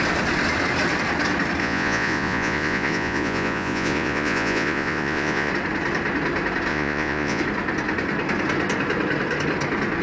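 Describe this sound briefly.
Single-tube fabric reversing machine running with a steady mechanical hum and hiss.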